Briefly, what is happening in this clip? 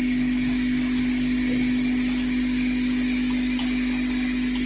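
Geiger counter dosimeter clicking at irregular intervals, about seven short sharp clicks, as it registers counts from natural background radiation. A steady hum runs underneath.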